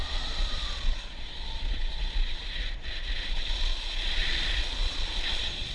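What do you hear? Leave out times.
Skis hissing and scraping over groomed snow through a run of turns, with wind buffeting an action camera's microphone as a steady low rumble.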